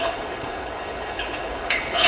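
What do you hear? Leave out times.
Engine stand's swivel head being cranked to turn an engine back upright.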